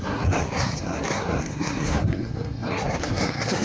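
Gloved hand scratching and crumbling dry clay soil around a young watermelon plant, faint, over a steady low hum. Two brief low sounds come about half a second in and just past two seconds.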